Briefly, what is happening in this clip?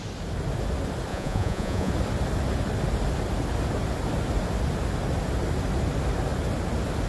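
Waterfall: a steady, unbroken rush of falling and running water.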